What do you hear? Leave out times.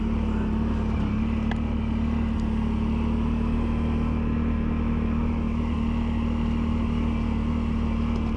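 ATV engine running at a steady speed while riding, its pitch holding constant throughout.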